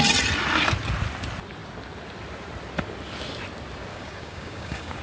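Metal ladle and iron kadai scraping harshly for about a second as the bitter gourd fry is finished and the pan is taken off the wood fire, then a faint outdoor background with a single light click about three seconds in.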